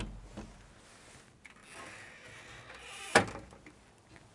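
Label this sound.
door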